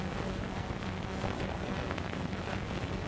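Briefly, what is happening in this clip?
DJI Phantom 2 quadcopter's motors and propellers humming steadily as it hovers, with wind rushing over the microphone.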